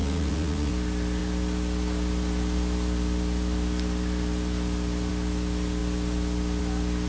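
Low, steady electrical mains hum with a faint hiss underneath: the background noise of an old lecture-hall recording, with no other sound.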